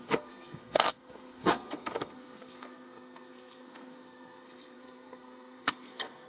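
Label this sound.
MIG welder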